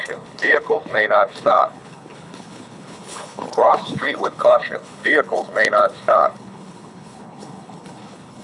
Muhlenberg College Crosswalk, West Chew Street, Allentown, PA, USA - Chew St. Crosswalk
recording of the automated crosswalk that goes between the two sides of chew street. This crosswalk warns pedestrians to be careful when crossing the street